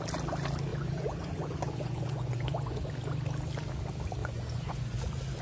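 Crowd of koi jostling at the pond surface, their mouths breaking the water in many quick, irregular pops and small splashes. A steady low hum runs underneath.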